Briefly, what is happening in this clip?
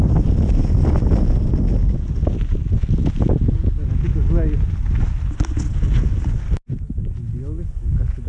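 Wind buffeting a helmet-mounted camera's microphone while riding fast along a gravel track, a heavy, steady low rumble.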